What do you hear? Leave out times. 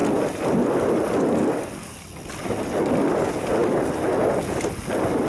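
Wind buffeting the microphone of a camera riding a mountain bike down a dirt singletrack, in loud surging gusts, with the rumble and rattle of the bike over the trail.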